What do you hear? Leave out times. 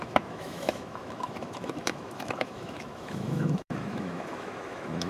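Several dogs eating together from a basket: wet smacking and crunching clicks, with repeated short low growls as they crowd over the food.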